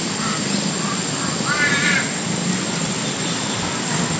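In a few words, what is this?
animal call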